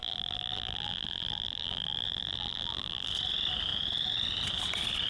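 Dense chorus of small frogs, western chorus frogs and spring peepers, calling without pause in a steady high-pitched wall of sound from a spring wetland.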